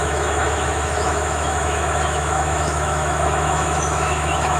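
Steady outdoor background noise: a low hum and even hiss with faint high chirps, and one short sharp click near the end.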